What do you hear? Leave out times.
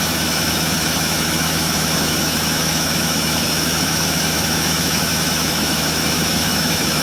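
Electric mini food chopper: first a few sharp plastic clicks and knocks.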